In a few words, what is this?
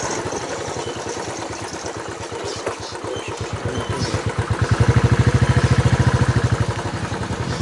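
motorcycle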